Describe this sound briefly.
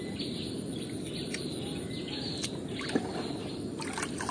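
Thick, wet orange slurry squelching and sloshing as a finger pokes and stirs it in a plastic tub, over a steady low background rumble.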